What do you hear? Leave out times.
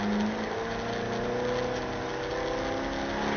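Competition car engine heard from inside the cabin at speed, its pitch repeatedly climbing and dropping back as the driver accelerates and lifts through the bends.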